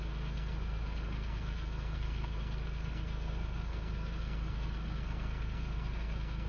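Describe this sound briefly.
Boat engine running steadily at low speed while under way.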